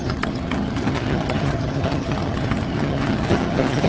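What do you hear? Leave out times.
Train of vintage 1960s R33/R36 New York City subway cars approaching out of a tunnel, its wheels rumbling on the rails.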